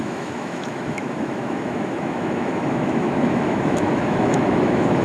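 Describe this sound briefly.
Choppy river water lapping and washing against the rocks of the bank, a steady wash that grows slowly louder.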